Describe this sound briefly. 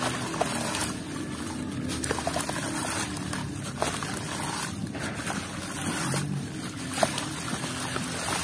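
Hands crumbling gritty, dusty blocks into a tub of muddy water and squishing the wet mush, with sloshing, trickling and splashing in repeated swells.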